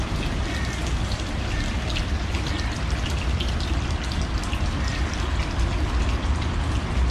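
Water trickling and splashing into a small pool, a steady patter of drips and splashes, with a low rumble underneath.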